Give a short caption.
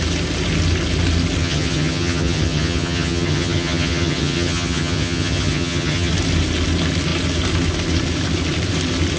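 Large peeled shrimp frying in hot oil in a pan: a steady sizzle as they brown.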